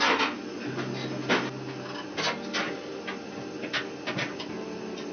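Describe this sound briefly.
Irregular metallic clinks and knocks as a steel shaft with its ball bearing and a gear puller are handled and set against a steel workbench, the puller's jaws being fitted behind the bearing on the grinder motor's armature shaft.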